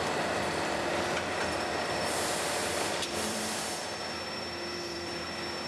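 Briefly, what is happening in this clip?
CNC machine tools running: a steady machine hum and whine with the hiss of cutting and coolant. The sound changes in segments.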